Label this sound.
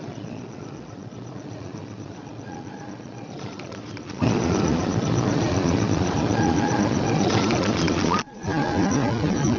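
outdoor ambience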